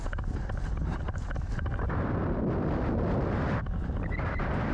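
Running footsteps on grass with wind buffeting the body-worn action camera's microphone in a steady low rumble. A few sharp clicks come in the first two seconds.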